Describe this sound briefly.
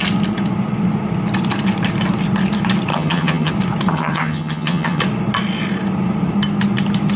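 Eggs being beaten in a ceramic bowl with a fork and a wire whisk: repeated light clinks and taps of metal against the bowl over a steady low hum.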